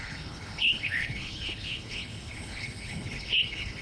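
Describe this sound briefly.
Birds chirping and calling.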